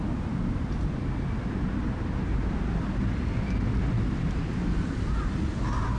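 Wind buffeting the microphone in a steady low rumble, with three short, faint bird calls in the second half.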